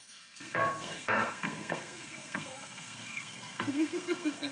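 Sharp knocks and plastic clatter from takeout containers and the camera being handled on a kitchen counter, the two loudest knocks close together in the first second and a half. A short wavering tone near the end.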